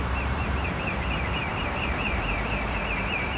Soundscapes > Urban
sounds of memory
Ambient sounds of singing birds, footsteps on pavement, buzzing insects, barking dogs, vehicles passing by, and distant voices, with an added echo and reverb to give a sense of the past, memory, and recall. Originally recorded with an iPhone and enhanced and edited with BandLab.
birds, soundscapes, field-recording, soundeffects, vehicles, noise, soundscape, atmosphere, ambience, ambient, soundeffect, sound, sounds